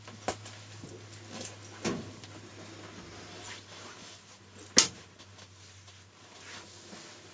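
Steady low hum of an EP20 electric locomotive's cab equipment while its control system powers up, with a few faint clicks and one sharp click about four and a half seconds in.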